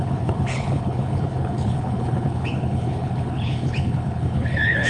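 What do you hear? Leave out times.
Colony birds at a tree of hanging woven nests giving scattered short squawks and chirps.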